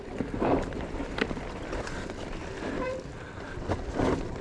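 Mountain bike riding over a rough, loose trail: steady tyre and wind noise with a few sharp knocks from the bike.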